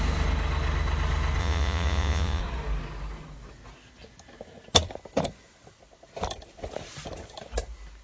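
Massey Ferguson 1835 compact tractor's diesel engine running steadily, heard from inside the cab, then winding down and stopping about two and a half seconds in. A few scattered knocks and clicks follow.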